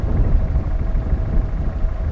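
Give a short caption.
Wind rumble on a helmet microphone with the Honda Grom's small single-cylinder engine running underneath while riding.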